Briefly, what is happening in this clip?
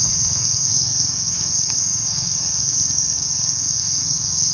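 A loud, steady, high-pitched chorus of insects droning without a break, with a low rumble underneath.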